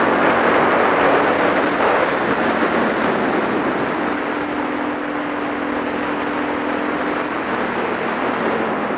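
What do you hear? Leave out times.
Supermoto motorcycle engine running at road speed.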